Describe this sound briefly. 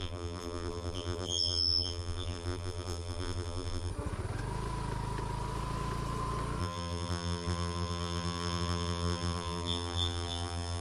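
A motor vehicle engine running continuously, with a whine that rises and falls.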